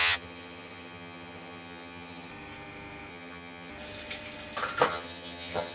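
A brief sizzle as sliced tomatoes and onions slide into hot oil in a pan, cutting off suddenly after about half a second. Then a steady electrical hum, with a few faint knocks near the end.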